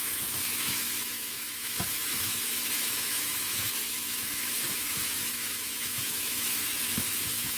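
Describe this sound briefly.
Chopped cabbage and bell pepper sizzling in oil in a stainless steel Instant Pot inner pot, stirred with a silicone spatula that knocks and scrapes against the pot now and then.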